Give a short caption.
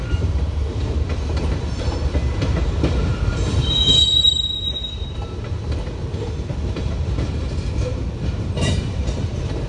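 Freight train rolling past, a steady low rumble of wheels on rail with light clicking over the joints.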